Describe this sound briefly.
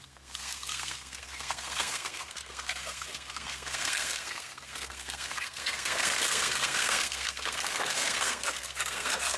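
Hands working through wet mud and shallow water.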